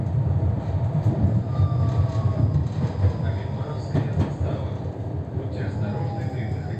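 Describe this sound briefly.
Tram running on steel rails, heard from inside the car.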